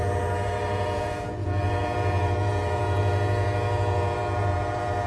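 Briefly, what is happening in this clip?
Freight diesel locomotive horn sounding in a long held blast.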